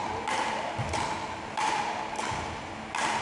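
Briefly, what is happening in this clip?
Frescobol rally.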